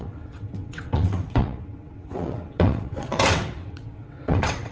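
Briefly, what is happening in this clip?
Chainsaw parts being handled and fitted together during reassembly: irregular knocks, clicks and rubbing of the plastic housing against the engine and the bench.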